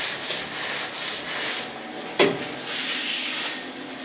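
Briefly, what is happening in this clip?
Straightedge scraping over fresh cement render on a wall in rapid repeated strokes, screeding the mortar flat against the vertical guide.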